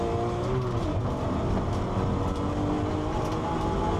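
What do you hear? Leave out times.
Engine of a stripped-out BMW E46 race car, heard from inside the cabin, repeatedly revving up and dropping back as the car is driven hard through the gears. Steady road and tyre noise runs underneath, with a few sharp clicks.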